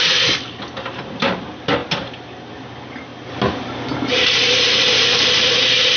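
Kitchen tap running into a stainless steel sink, shut off for a few seconds while a handful of sharp knocks are heard, then running again from about halfway through.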